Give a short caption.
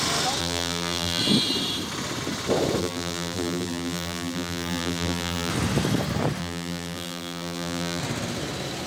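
Busy city street traffic heard from a moving vehicle: a steady run of engine and tyre noise with several short vehicle horn toots from the surrounding cars, auto-rickshaws and trucks.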